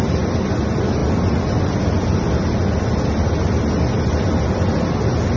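Steady rushing noise of airflow and engines inside an Airbus A220 cockpit on final approach, heaviest in the low end.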